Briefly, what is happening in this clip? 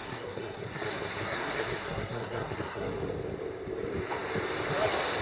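Water rushing along the hull of a sailboat moving over a flat calm sea, with wind rumbling on the microphone and a faint steady hum underneath.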